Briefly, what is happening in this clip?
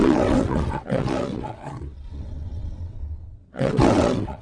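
The MGM lion roar from the studio's logo.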